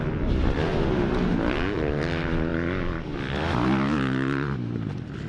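Motocross bikes racing, their engines revving up and dropping back several times as they accelerate and shift.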